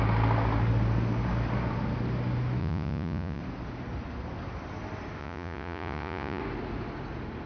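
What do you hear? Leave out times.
Road traffic passing close by, cars and diesel lorries, a continuous engine and tyre rumble.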